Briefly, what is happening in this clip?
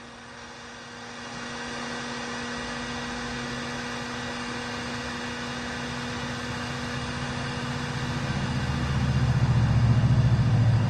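A Porter-Cable heat gun runs with a steady blowing hiss and a faint motor hum, shrinking a solder-seal connector onto twisted wires.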